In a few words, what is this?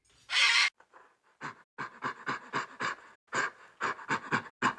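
macaw, gorilla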